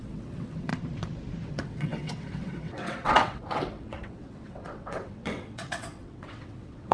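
Window blinds being pulled shut on their cord: a run of clicks and clatters from the slats, loudest about three seconds in and again twice near seven seconds, over a faint steady hum in the first few seconds.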